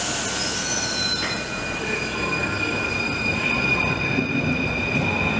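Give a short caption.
Rubber-tyred Paris Métro train pulling out and running past at the platform edge.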